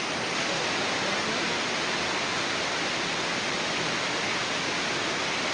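A tall waterfall heard close up in its spray: a steady, even rush of falling water.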